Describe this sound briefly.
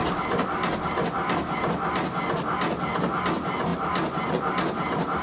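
HP DeskJet 4255e inkjet printer printing a page: the motor whirs steadily, with a regular run of clicks as the print head passes and the paper advances.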